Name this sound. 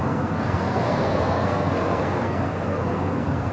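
noise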